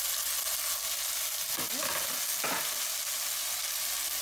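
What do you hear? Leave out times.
Onion-tomato masala sizzling as it fries in an open stainless steel pressure cooker, stirred with a spatula. The spatula scrapes and knocks against the pot now and then.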